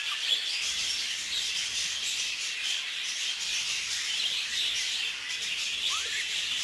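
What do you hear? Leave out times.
Budgerigars chirping and chattering steadily, a dense chorus of high calls.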